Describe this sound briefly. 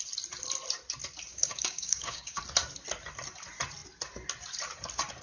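Wooden masher stirring and mashing wet cooked moringa greens in a clay pot.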